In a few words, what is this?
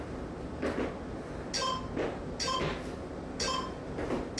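footsteps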